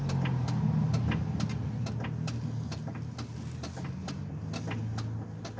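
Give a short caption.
Irregular clicks and knocks of hand tools on metal while the starter motor is being unbolted.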